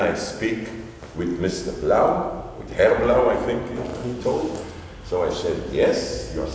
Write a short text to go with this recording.
Rafael Blau tells the story of John Koch, an important figure in the revival of the synagogue, (Sony PCM D50)